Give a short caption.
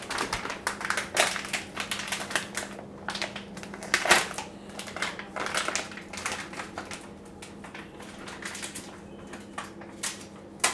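Crinkling and rustling of a paper coffee bag as its folded top is unrolled and pulled open by hand, an irregular run of crackles.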